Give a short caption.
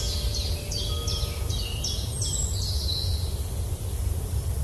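Small birds chirping in short, rapid trills, repeated in clusters with brief gaps, over a steady low outdoor rumble.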